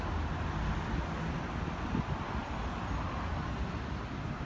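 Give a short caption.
Road traffic noise with a low engine hum that comes and goes, and wind buffeting the microphone.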